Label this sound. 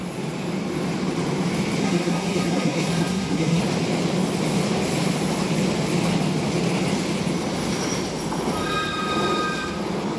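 train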